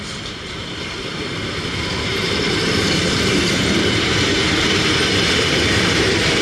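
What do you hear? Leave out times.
EP2D electric multiple unit approaching and passing close by.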